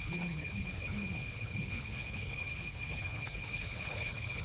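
Steady high-pitched insect drone from crickets or cicadas, holding a few constant pitches. Near the end a thin, high, rising whistled call sounds over it.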